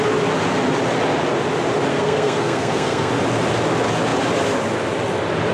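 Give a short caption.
A field of dirt-track modified race cars running at racing speed around the oval, their V8 engines blending into one loud, steady drone.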